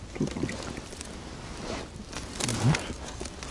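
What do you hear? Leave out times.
Handling noise as a hooked perch is pulled up through an ice-fishing hole: rustling with scattered sharp clicks and taps.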